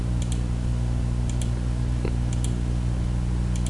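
Computer mouse button clicked four times, about once a second, each click a quick double tick of press and release, placing control points of a spline. A steady low hum runs underneath.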